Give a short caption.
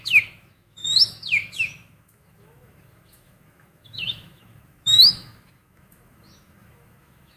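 A cucak keling songbird singing learned female oriental magpie-robin calls.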